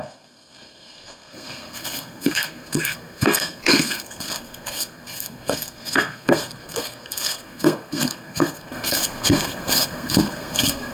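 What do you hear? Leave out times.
Kitchen handling sounds.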